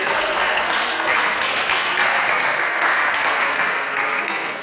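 Clapping and crowd noise filling a sports hall, with the light clicks of table tennis balls striking bats and table.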